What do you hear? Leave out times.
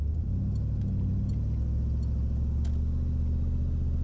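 Boosted 408 cubic-inch LS V8 in a 1980 Ford Thunderbird running as the car drives slowly, a deep exhaust rumble whose pitch steps up and down several times.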